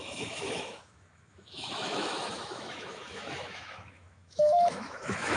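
Sea waves washing onto a sandy beach: a soft rushing hiss that drops out twice. About four and a half seconds in comes a short, louder pitched sound.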